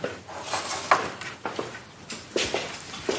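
Soft footsteps across a floor, about two steps a second, amid faint room tone.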